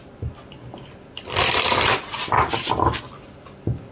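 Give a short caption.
A deck of tarot cards shuffled by hand.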